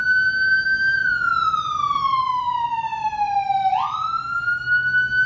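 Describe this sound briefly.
Emergency vehicle siren wailing: one loud tone that slowly falls in pitch, jumps quickly back up.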